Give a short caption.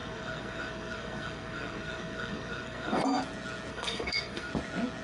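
Wrench clinking against brass plumbing fittings as a threaded fitting on the well-tank tee is tightened.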